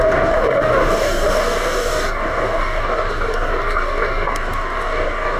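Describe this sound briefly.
A scuba diver breathing through a regulator underwater.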